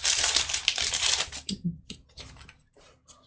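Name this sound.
booster pack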